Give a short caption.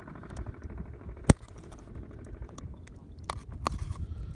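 Long-nosed pliers working a hook free from a largemouth bass's mouth: small clicks and scrapes over a low rumble.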